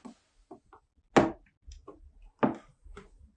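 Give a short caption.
A handful of short, scattered knocks and taps from a cat moving about on a carpeted cat tree and pawing at its post.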